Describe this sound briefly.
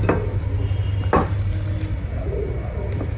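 Raw chicken pieces being moved by hand from a steel bowl into a glass container: a few short knocks.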